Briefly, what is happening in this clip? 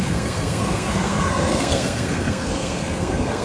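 Freight train cars rolling past on the rails, steady wheel rumble with repeated clickety-clack of wheels over the rail joints.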